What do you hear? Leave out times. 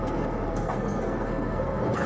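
Military vehicle's engine idling, heard from its gun turret: a steady low hum.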